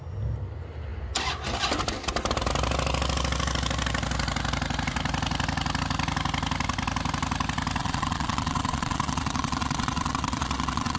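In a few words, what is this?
motorcycle engine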